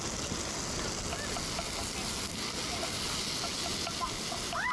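Steady rushing of a river over rocks, with onions and peppers sizzling in a frying pan on a small gas burner as they are stirred. A voice comes in briefly near the end.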